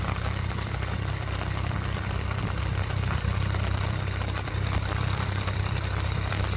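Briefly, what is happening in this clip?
Swaraj 963 FE tractor's diesel engine running steadily under load as it puddles a flooded rice paddy on cage wheels, growing gradually louder as it comes closer. An even hiss of rain lies over the engine.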